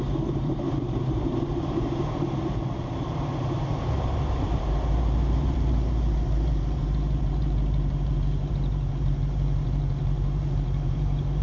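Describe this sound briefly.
Exhaust of a 1995 Ford F-150's 302 V8, fitted with an exhaust cutout, running as the truck drives along.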